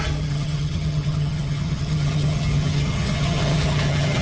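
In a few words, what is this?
diesel locomotive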